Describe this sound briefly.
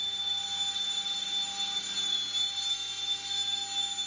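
CNC router cutting sheet stock with its spindle at 24,000 rpm: a steady high whine over a low hum.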